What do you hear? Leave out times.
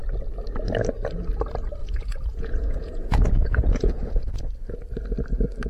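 Underwater sound picked up by a chest-mounted camera while snorkeling: water churning and gurgling against the housing with a heavy low rumble, swells as the arms stroke, and scattered sharp bubble clicks and pops.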